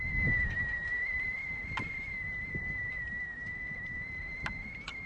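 Whistling tea kettle on the boil, giving one steady high whistle that wavers slightly in pitch. A low rumble of wind on the microphone lies under it, with a few sharp clicks.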